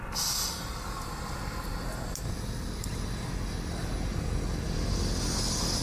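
Gas hissing from a small portable LPG cylinder stove's burner as its valve is opened, starting about half a second in. There is a sharp click about two and a half seconds in and a fainter one soon after. A low steady rumble runs underneath.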